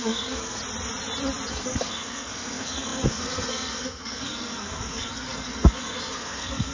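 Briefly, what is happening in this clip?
A dense mass of honey bees buzzing steadily.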